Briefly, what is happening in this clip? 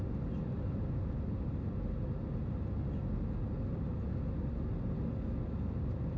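Airbus A319 cabin noise in the climb after takeoff, heard inside the cabin: an even, low roar of engines and rushing air with a faint steady tone running through it.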